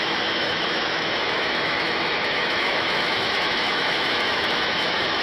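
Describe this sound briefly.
Dash 8 Q300's Pratt & Whitney PW123 turboprop engines running with a loud, steady whine.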